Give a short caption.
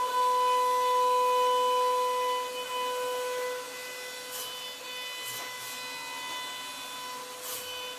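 CNC router spindle whining at a steady high pitch as its cutter carves a solid wood door panel.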